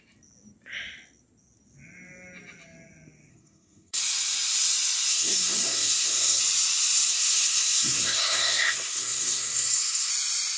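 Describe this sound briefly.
Sheep bleating a few times.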